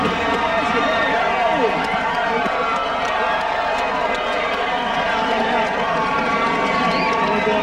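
A dense crowd of voices calling out and shouting over one another, steady throughout.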